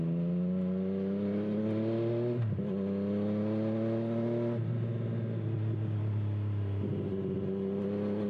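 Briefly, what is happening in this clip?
Triumph Street Triple 765 RS inline three-cylinder engine through a Scorpion Serket aftermarket exhaust, ridden on the road.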